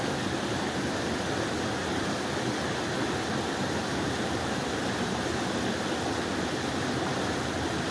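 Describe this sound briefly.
Mountain stream and small waterfall rushing steadily over rocks, water tumbling and splashing between boulders.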